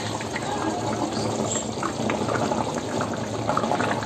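Potato, pea and tomato curry gravy bubbling on the boil in a steel pan over a gas flame: a steady soft bubbling with small scattered pops.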